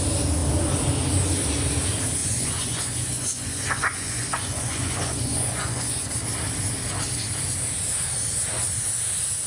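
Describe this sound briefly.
Compressed-air blow gun hissing steadily as its jet is played over wet paint on a guitar body, pushing the paint into swirls.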